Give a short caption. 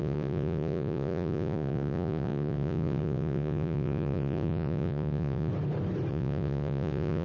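ATV engine running under way, a steady drone that rises and falls slightly in pitch.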